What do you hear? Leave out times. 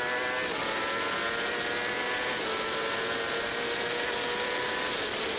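Triumph race motorcycle's engine heard onboard at racing speed.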